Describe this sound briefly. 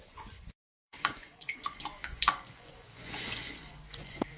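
Water dripping and trickling into a plastic bucket from a gas boiler's condensate outlet, in scattered drips. It is flush water poured through the heat exchanger to wash out deposits.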